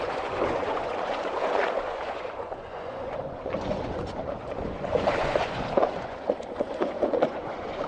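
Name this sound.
waves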